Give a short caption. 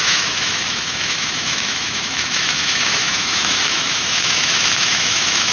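Handheld #10 gold sparklers burning with a steady hissing crackle.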